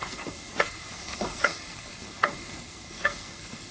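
Clock ticking slowly and evenly, about five ticks in four seconds, faint in a hushed room, with soft scratching of a pen writing on paper between the ticks.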